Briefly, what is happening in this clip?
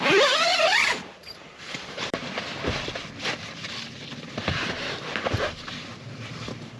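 Sleeping bag and bedding being gathered and shoved around in a pop-up camper tent: steady fabric rustling broken by scattered sharp knocks and thunks.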